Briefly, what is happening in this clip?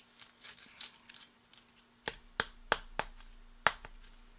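Trading cards being handled by hand: a scatter of faint, short clicks and slides as the cards are moved and sorted.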